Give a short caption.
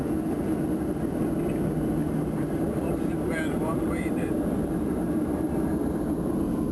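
Jet airliner cabin noise while taxiing: the engines run steadily at low power, a constant low rumble with a thin, high, steady whine on top.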